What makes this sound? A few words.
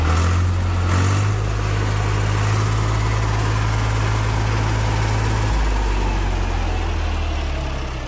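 tractor engine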